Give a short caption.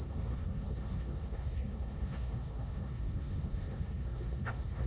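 Steady high-pitched drone of insects, over a low rumble.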